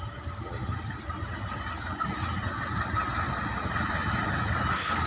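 Diesel locomotive hauling a passenger train on approach, its low engine rumble growing steadily louder. A short, higher-pitched sound stands out a little after four and a half seconds in.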